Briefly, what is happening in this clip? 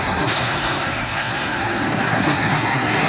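Heavy truck engine labouring as the truck crawls through deep mud.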